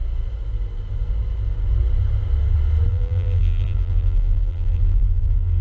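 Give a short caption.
Car driving along a road, heard through a GoPro: heavy wind rumble on the microphone over road and engine noise.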